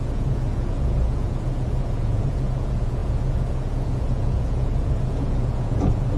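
Fiat Panda 4x4's two-cylinder TwinAir turbo engine idling steadily, heard from inside the cabin while the car stands in traffic. A single short click comes near the end.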